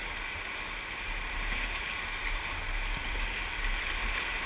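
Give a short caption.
River rapids rushing around a kayak.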